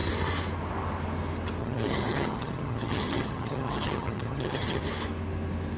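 Tempura soba noodles and broth being slurped in about five short, noisy pulls, over a steady low hum.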